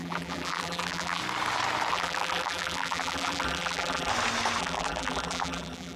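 A Mercedes-based Rapido motorhome driving slowly past close by. Its tyres crackle over grit on the road, swelling about half a second in and fading near the end.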